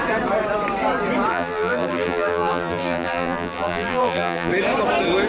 Groentenmarkt, Gent, Belgium - The pleasant Ghent city on a sunny sunday afternoon
On a very sunny sunday, during a smooth autumn, its a good day to take a walk on the pleasant city of Gent (Gent in dutch, Gand in french, Ghent in english). Its a dutch speaking city. In this recording : tramways driving on a curve, very very very much tourists, street singers, ice cream, white wine, oysters, cuberdon (belgian sweets). Nothing else than a sweet sunday afternoon enjoying the sun and nothing else matters. Walking through Korenmarkt, Groentenmarkt, Pensmarkt, Graslei.